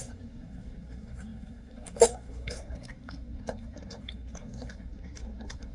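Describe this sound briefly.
A Jindo-mix dog chewing and crunching treats.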